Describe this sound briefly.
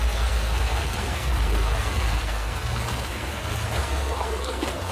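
Shallow, rocky forest stream running in a steady, even rush of water, with a few faint clicks.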